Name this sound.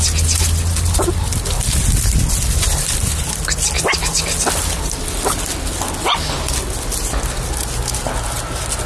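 puppy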